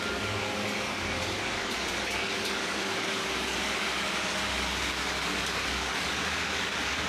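Steady background noise of a grocery store: an even hiss with a low hum, typical of shop ventilation and refrigeration, with a few faint clicks.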